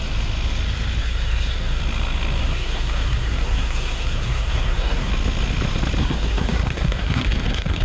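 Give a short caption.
Light aircraft's piston engine and propeller running at taxi power, heard from inside the cabin.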